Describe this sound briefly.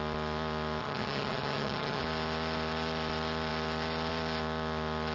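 Middleweight supersport racing motorcycle engine heard onboard, held flat out at a steady high pitch.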